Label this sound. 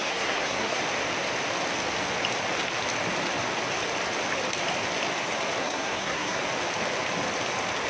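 hail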